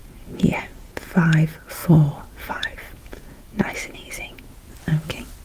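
A woman speaking softly in a few short phrases, partly whispered.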